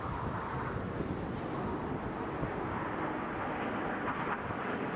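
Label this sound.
jet aircraft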